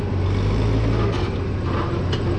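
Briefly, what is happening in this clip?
International Farmall 656 tractor's engine running under way.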